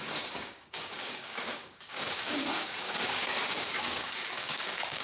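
Rustling and crinkling of a plastic produce bag of grapes being handled, louder in the middle of the stretch.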